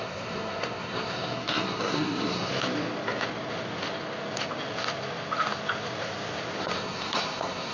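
Eating sounds: sipping fish-soup broth from a spoon and chewing, with scattered sharp clicks of a metal spoon and fork against a plate, the strongest few near the end, over a steady faint hum.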